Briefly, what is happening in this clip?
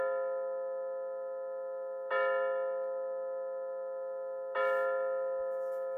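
Bulova pendulum wall clock striking nine o'clock in a Big Ben-style bell tone.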